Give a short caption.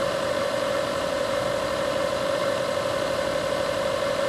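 A steady mechanical hum.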